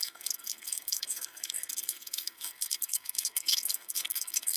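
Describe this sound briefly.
Thin aluminium sheet strips being bent and pressed by hand, giving many quick, light metallic clicks and crinkles.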